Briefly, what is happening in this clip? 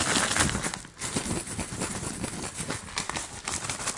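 Plastic bag of candies crinkled and shaken close to the microphone.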